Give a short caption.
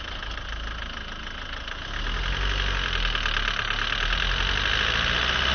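Renault Mégane 1.5 dCi four-cylinder diesel engine running steadily, heard from beneath the car by the turning driveshaft.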